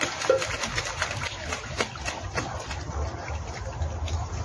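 Domestic geese splashing as they bathe and swim in a shallow stream, a run of quick irregular splashes over moving water.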